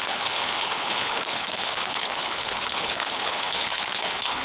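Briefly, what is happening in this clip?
A heap of dry brush and vine cuttings burning, crackling with many sharp pops.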